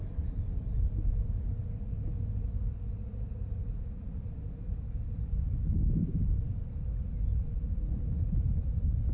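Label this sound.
wind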